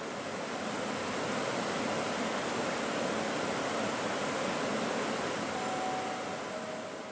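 Steady rushing noise from a standing EP07 electric locomotive, consistent with its cooling blowers running, fading in and fading out.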